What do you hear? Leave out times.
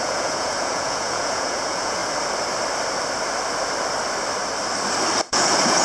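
Shallow woodland stream rushing over stones, a steady rush of water.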